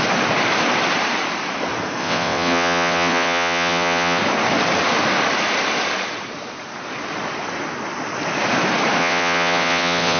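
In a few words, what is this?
ocean waves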